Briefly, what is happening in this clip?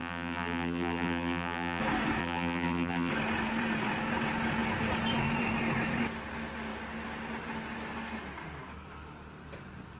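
Electric blender motor running, blending watermelon into juice.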